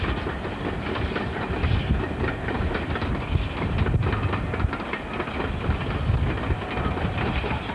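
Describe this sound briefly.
Steam-hauled passenger train passing, its wheels clattering over the rail joints, the sound growing steadily louder as the coaches roll by.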